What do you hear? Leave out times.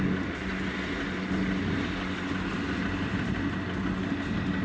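Kubota ZT155 single-cylinder diesel engine on a walk-behind two-wheel tractor (power tiller), running steadily.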